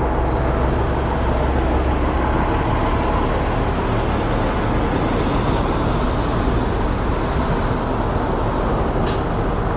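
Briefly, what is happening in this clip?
Truck engine running steadily with a low hum that shifts in pitch a couple of times.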